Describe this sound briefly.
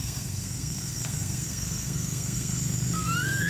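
Outdoor forest ambience: a steady high-pitched drone and a low hum.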